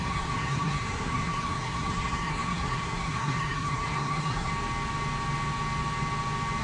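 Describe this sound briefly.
Steady, unchanging hiss with a constant high whine and a low hum, and no separate events.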